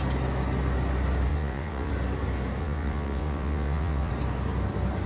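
Tour boat's engines droning steadily as a low rumble, heard inside the enclosed passenger cabin while under way.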